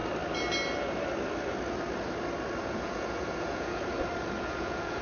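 Tractor-powered wheat thresher running steadily under load: the tractor engine drumming and the belt-driven threshing drum whirring as wheat stalks are fed in. A brief high ringing note sounds about half a second in.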